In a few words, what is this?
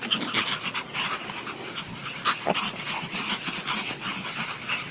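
dog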